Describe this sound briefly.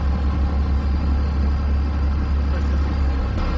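Low, steady drone of a towboat's engine heard on board.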